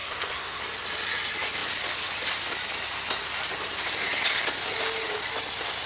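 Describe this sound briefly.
Amtrak passenger cars rolling past, their wheels clicking rapidly over the rail joints.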